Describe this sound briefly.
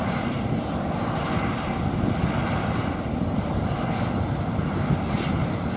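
Yenisei 1200-1 combine harvester running while harvesting, its diesel engine and threshing machinery making a continuous droning mechanical noise.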